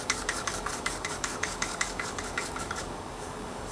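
A stirring stick tapping rapidly against the sides of a small cup as two Varathane stains are mixed together, about six clicks a second, stopping about three seconds in.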